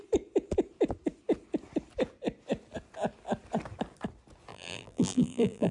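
Puppy whining in a quick run of short, squeaky yelps, about four a second, each falling in pitch, with a louder cluster near the end: an excited, worked-up puppy.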